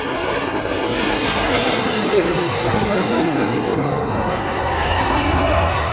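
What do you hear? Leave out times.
Twin-engine jet airliner passing low overhead: a loud, steady engine rush whose tones slide down in pitch as it goes by.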